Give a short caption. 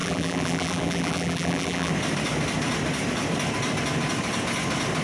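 Tractor-mounted combine harvester running steadily, its diesel engine and threshing machinery giving a dense, even mechanical din with a low hum.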